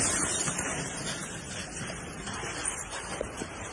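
Aftermath of a mortar bomb exploding close overhead: a loud rush of noise that fades steadily, with the phone's microphone being knocked about, and one sharp knock about three and a half seconds in.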